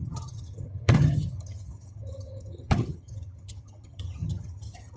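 A basketball striking hard surfaces as shots are taken: a loud thud about a second in, a sharper hit near three seconds, and a few fainter knocks between.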